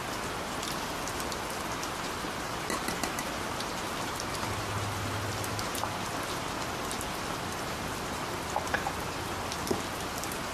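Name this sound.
rain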